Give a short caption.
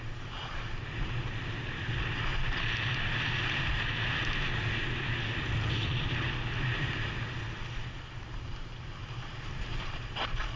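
Skis hissing and scraping over soft spring snow during a fast continuous run, with wind buffeting the helmet-mounted microphone.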